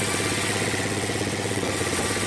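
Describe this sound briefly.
Sawmill bandsaw running steadily as timber is sawn into beams.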